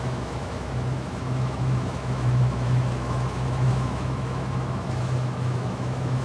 Sound effects > Vehicles
zodiac engine 2*300cv
300cv, boat, motor, water, zodiac